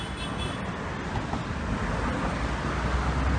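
Steady outdoor city traffic noise, with a low rumble that swells near the end.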